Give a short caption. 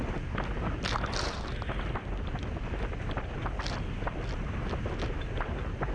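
Heavy wind buffeting an action camera's microphone on a windsurf board planing at speed, over the rush of water and spray beneath the hull. A few brief splashes cut through now and then.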